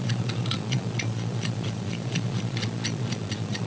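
Bodkin raking through the Estaz chenille body of a fly: a run of faint, irregular light ticks and scratches over a steady low hum.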